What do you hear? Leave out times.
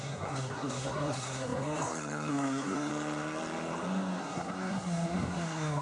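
Competition car engine revving hard under acceleration, its pitch climbing and falling back several times as it shifts through the gears.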